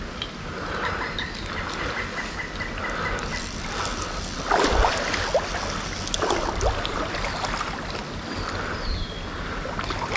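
River water sloshing and splashing around wading legs in a shallow stream, with the loudest splashes about five seconds in and a few more a couple of seconds later.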